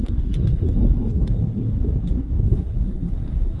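Wind buffeting the microphone, a loud steady low rumble, with a few scattered sharp clicks over it.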